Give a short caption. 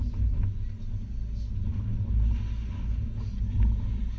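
Hitachi ZX280 excavator's diesel engine and hydraulics running under load, heard from inside the cab as a steady low rumble that swells and eases with the work. Scattered faint knocks from the bucket and rubble.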